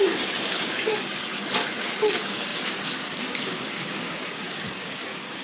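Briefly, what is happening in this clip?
Water running into a bathtub as a steady hiss, with a toddler's short babbles.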